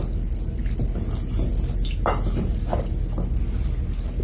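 Wooden spoon stirring starch flour and water in a stainless steel bowl: soft, wet squishing and scraping with small clicks, and one sharper click a little over two seconds in.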